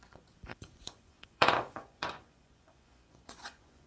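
Picture cards being lifted, slid and set down on cardboard game boards on a wooden tabletop: a few light taps, then a louder slide or slap about one and a half seconds in, followed by two smaller ones.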